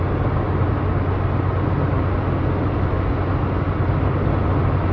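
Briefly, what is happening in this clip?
Steady road and engine noise of a moving car heard from inside the cabin.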